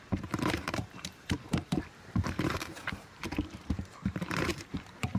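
Wooden pestle pounding grapes in a steel bowl to crush them for juice: a run of irregular knocks and thuds, about three or four a second.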